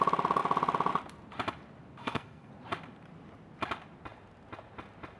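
Airsoft electric gun firing one burst on full auto for just over a second, a rapid rattle of shots over the whine of its motor and gearbox. Several separate sharp clicks and snaps follow.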